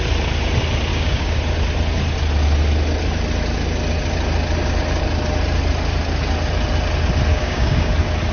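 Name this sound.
truck engine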